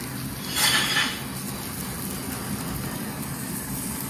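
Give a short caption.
Meat sizzling on a Korean barbecue tabletop grill over a steady low hum.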